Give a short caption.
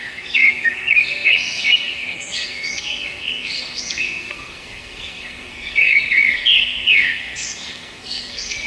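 Birdsong.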